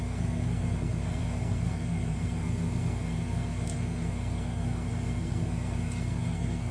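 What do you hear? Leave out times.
Steady low mechanical hum, like a running appliance or fan, with a few faint clicks.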